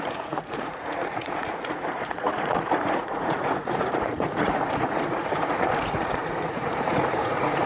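Bikonit MD 750 fat-tire e-bike riding over a rough dirt trail: steady tire and trail noise with the bike rattling and knocking over bumps, the sharpest knock a little under three seconds in.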